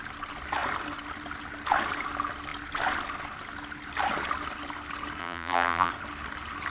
Povoa Das Leiras, Canalisation - Canalisation Povoa Das Leiras
Portugal